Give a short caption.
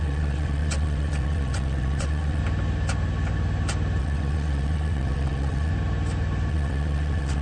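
Steady low hum of an idling truck engine heard from inside the cab, with irregular sharp clicks of a knife slicing green onions against a plastic cutting board.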